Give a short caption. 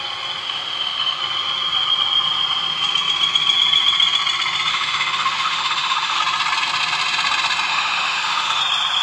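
A model Class 20 diesel locomotive running along the layout with a rake of coaches.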